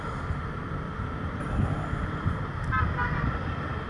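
TVS Apache RTR motorcycle riding at road speed: a steady low engine and wind rumble. A short horn toot comes about three seconds in.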